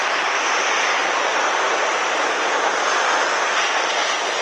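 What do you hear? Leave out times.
Ocean surf breaking and washing up a sandy beach.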